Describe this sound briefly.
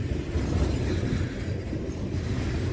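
Freight train of coal gondola cars rolling past close by: a steady low rumble with the clatter of steel wheels on the rails.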